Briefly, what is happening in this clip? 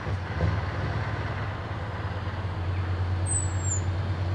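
A convoy of Scania lorries comes up the road with a deep, steady engine drone that grows louder as the trucks approach.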